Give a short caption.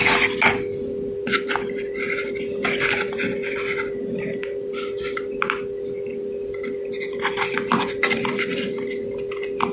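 Cardboard box and its insert being handled.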